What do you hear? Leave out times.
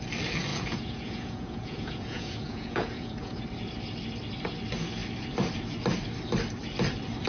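Kitchen handling knocks on a counter or board: a few scattered knocks.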